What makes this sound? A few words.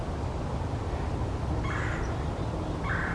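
woodpecker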